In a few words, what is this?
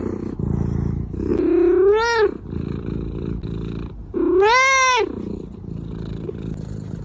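cat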